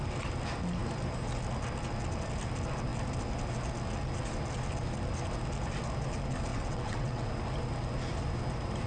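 A person chewing a mouthful of rehydrated ramen meat, with a few faint clicks of chopsticks, over a steady low room hum.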